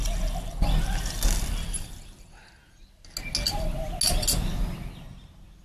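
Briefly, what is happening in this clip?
A steel spoon clinking against glassware while sugar is spooned from a small glass bowl into a glass of water.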